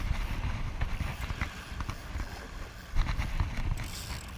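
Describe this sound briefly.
Wind rumbling on the microphone and water washing against a small boat's hull, rising and falling, with scattered clicks and knocks from a spinning reel being handled and cranked during a fish fight.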